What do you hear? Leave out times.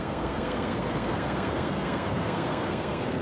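Sea surf breaking and washing over the rocks just below, with wind buffeting the microphone.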